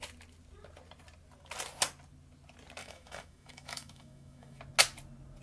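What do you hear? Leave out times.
Scattered clicks and knocks of a folding Polaroid Automatic 104 Land Camera being handled.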